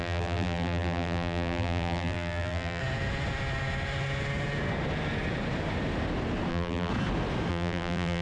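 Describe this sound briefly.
Old IAME two-stroke kart engine on track, heard from the kart itself, its pitch dropping and climbing several times as it slows for the corners and accelerates out of them, over a steady rush of wind and road noise.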